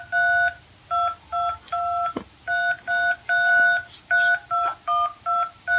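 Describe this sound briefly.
Smartphone keypad touch-tones (DTMF) pressed one after another to play a tune on the in-call dial pad: a string of short two-pitch beeps, some held a little longer, separated by brief gaps.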